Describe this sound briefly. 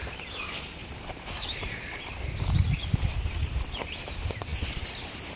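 Insects trilling steadily on one high pitch in summer grass.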